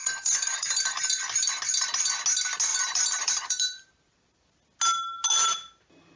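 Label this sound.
spoon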